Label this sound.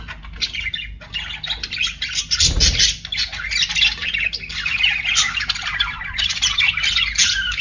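budgie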